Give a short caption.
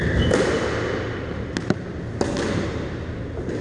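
Squash balls struck by rackets and smacking off the walls and wooden floor of a squash court: a string of sharp hits, each ringing with a hard echo, mixed with brief high squeaks from shoes on the floor.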